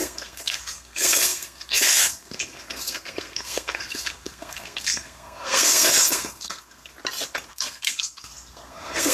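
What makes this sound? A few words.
slurping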